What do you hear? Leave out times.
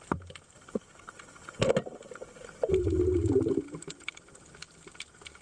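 Underwater sound picked up by a diving camera: a steady hiss full of fine crackling clicks.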